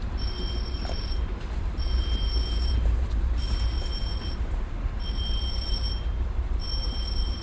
Näituse st. railway crossing, Tartu, Estonia